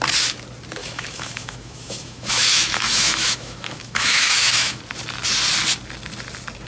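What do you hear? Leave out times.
Crumbled pieces of a dried baking soda, chalk and calcium carbonate mix scooped up by hand and let fall, in about five soft, hissy rustling pours.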